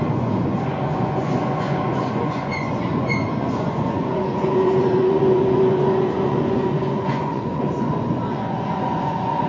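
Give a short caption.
Inside a C151 metro train car with Mitsubishi GTO-chopper traction, running between stations: a steady rolling noise of wheels on rail.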